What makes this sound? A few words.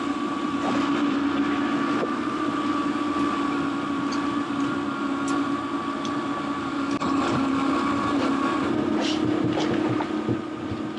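boat engine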